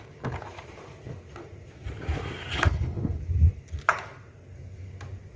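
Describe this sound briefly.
Scattered light knocks and clicks as a blender's plastic lid and jar are handled and fitted together.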